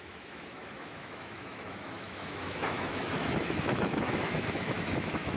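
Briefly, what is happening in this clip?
Strong storm wind at sea: a steady muffled rush.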